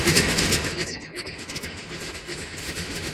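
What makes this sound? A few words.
aircraft engine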